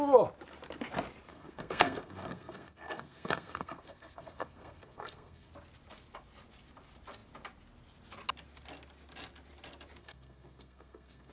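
Scattered light clicks, knocks and rattles of hand tools and metal parts as a car battery is set into its tray and fastened down with a ratchet. A brief pitched sound is heard at the start, and the sharpest knock comes about one and a half seconds in.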